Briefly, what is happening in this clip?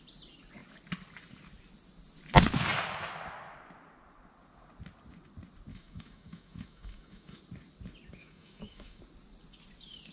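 Steady high-pitched insect chorus.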